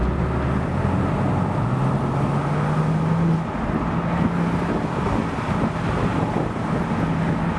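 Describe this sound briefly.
Car in motion, heard from inside a Porsche 911 Turbo Cabriolet of the 997 generation: steady road and wind noise under the hum of its twin-turbo flat-six.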